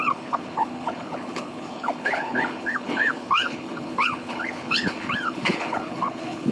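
Puppies whimpering and crying: many short, high, rising-and-falling whines in quick succession, with a brief lull about a second in before they start again. The crying is puppies calling for their mother.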